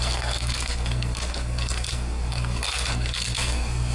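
Small plastic bag of craft beads being handled, crinkling, with scattered light clicks and ticks, a few louder ones about three seconds in.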